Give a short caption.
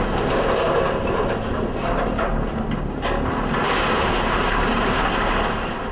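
Demolition blast.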